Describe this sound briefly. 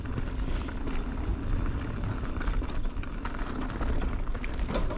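Mountain bike ridden fast down a dirt forest singletrack: steady tyre noise on dirt and leaves, with frequent small knocks and rattles from the bike over bumps, and a deep wind rumble on the camera microphone.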